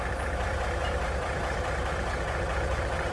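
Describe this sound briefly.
Diesel locomotive engine running with a steady low rumble.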